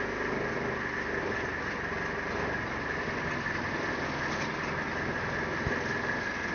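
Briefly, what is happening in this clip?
Fishing boat's engine running steadily, with a steady high whine over the low running noise.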